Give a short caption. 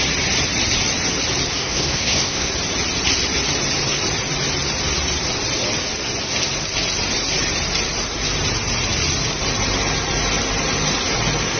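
Steady heavy rain falling on wet paving and a flooded road, a constant high hiss.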